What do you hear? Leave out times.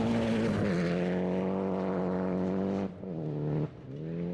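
Rally cars driven hard on a gravel stage, one after another: engines revving high and dropping back, the engine pitch repeatedly climbing and falling as each car accelerates and lifts through the corners.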